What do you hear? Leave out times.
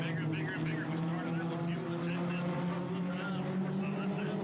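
A pack of mini stock race cars running laps on a dirt oval, several engines sounding at once, loud and continuous, their pitch rising and falling as they accelerate and lift off.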